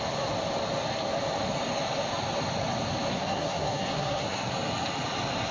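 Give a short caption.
Firewood kiln firing.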